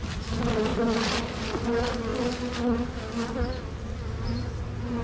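Honey bees buzzing over an open Langstroth hive box crowded with bees, several flying close past so the buzz wavers in pitch and swells, loudest about a second in.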